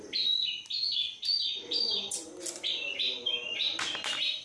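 A small bird chirping in quick, repeated short notes, with a couple of sharp clicks about four seconds in.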